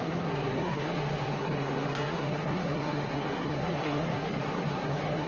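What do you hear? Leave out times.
Gas stove burner running steadily under a pot of bamboo shoots being brought to the boil, with a low hum and a few faint ticks.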